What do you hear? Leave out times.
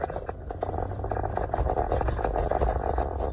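Car running along a city street, heard from inside the cabin.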